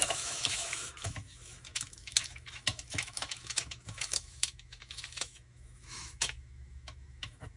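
Envelope paper being torn and peeled by hand off the clear plastic window film: faint tearing and crinkling with scattered small crackles and clicks.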